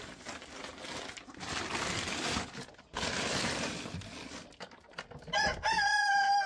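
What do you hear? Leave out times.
Plastic feed bags rustling and crinkling as they are pulled out of the gap in the coop door.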